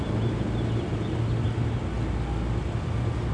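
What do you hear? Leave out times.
A passing engine heard from a distance.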